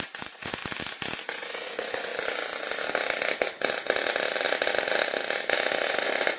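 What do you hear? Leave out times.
Wire-feed welder's arc crackling and sizzling steadily on steel.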